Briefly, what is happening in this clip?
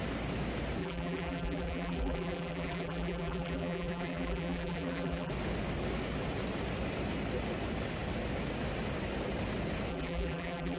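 Steady wind noise rushing over the microphone.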